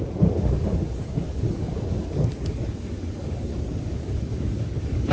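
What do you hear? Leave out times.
Rain falling with low rumbling thunder.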